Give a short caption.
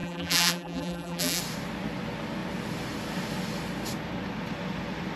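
Steel jack stands being pulled from under a Jeep, with metal clicks and knocks.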